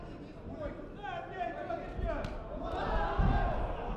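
Crowd shouting and yelling around an MMA cage, swelling louder about two seconds in as the fighters close and clinch, with a single sharp crack about halfway through.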